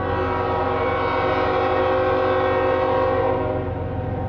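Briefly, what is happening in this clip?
Air horn of an approaching CN diesel freight locomotive.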